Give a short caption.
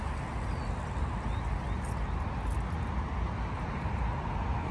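Steady outdoor city background noise with a heavy, uneven low rumble.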